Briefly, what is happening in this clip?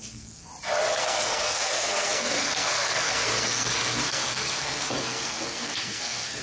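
Sel roti batter frying in hot oil in a wok.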